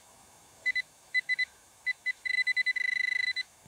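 Metal-detecting pinpointer beeping at a single high pitch: a few short, scattered beeps, then a fast run of pulses for about a second near the end as it closes in on a target in the soil, going over to a steadier tone at the very end.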